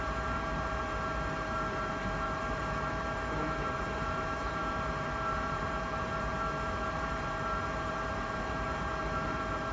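Steady electrical hum of laboratory equipment running a plasma-column experiment, with several constant high-pitched tones over a low rumble.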